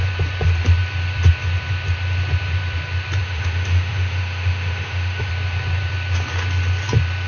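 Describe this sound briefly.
A plastic palette knife scraping and tapping against a foam plate as gritty texture paste mixed with sand is stirred, in irregular small clicks and scrapes, over a steady low hum.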